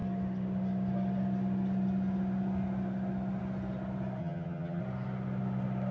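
An engine running steadily with a low, unchanging hum.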